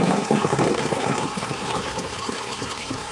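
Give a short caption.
Victorian Shanks 'Reliable' cast iron cistern flushing, its weight block pushing the water down into the standpipe.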